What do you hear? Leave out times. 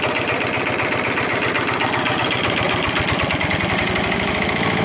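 Mitsubishi 11 horizontal single-cylinder diesel engine running steadily with an even chug of firing strokes.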